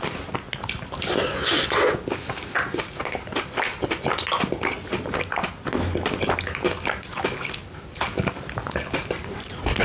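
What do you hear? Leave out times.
Close-miked eating of a cookie-dough mochi ice cream ball with chocolate filling: biting and chewing, with irregular sticky mouth and lip clicks.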